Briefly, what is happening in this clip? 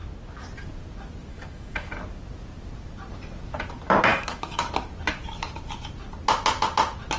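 Plastic and glass kitchen items (medicine bottles, a sippy bottle, a pink plastic cup and lid) handled and set down on a worktop: scattered clatters and knocks, with quick runs of clicks, between quiet gaps.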